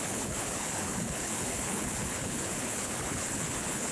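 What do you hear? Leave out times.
Waterfall pouring over a rock ledge into a churning pool in a narrow gorge: a loud, steady rush of falling water.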